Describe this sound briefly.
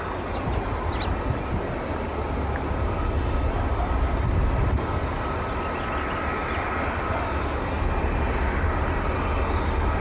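Jet airliner on final approach.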